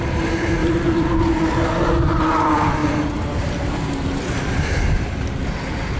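Wind buffeting a camera microphone on a moving bicycle, a constant low rumble. A faint pitched tone swells and fades over the first three seconds.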